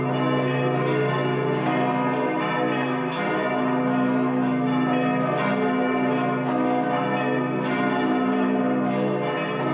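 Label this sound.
church bell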